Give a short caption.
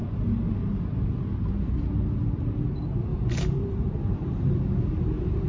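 Camera shutter firing a few times.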